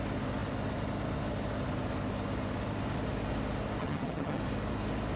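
John Deere riding lawn tractor's engine running at a steady, constant speed while mowing, with the mower deck under it.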